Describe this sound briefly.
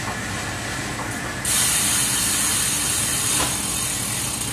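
Rear wheel of a bike spinning on an indoor trainer, a steady hum of the tyre on the roller.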